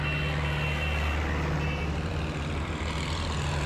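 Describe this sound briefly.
Tractor engine running steadily.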